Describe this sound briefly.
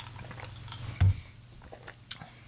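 A person sipping a cocktail from a glass.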